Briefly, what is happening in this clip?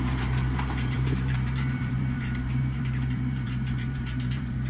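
40 hp LS XR4040 diesel tractor engine running steadily under light load while pulling a hay rake, with scattered light clicks and rattles. It grows slightly fainter as the tractor pulls away.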